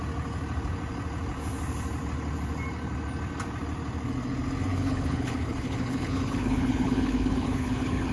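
Fire engine's diesel engine running as the truck pulls away, getting louder, its note rising a little partway through. Right at the end its siren starts winding up.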